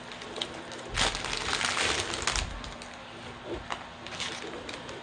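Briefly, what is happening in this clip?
Clear plastic film on a diamond painting canvas and small plastic bags of drills crinkling and rustling under a hand.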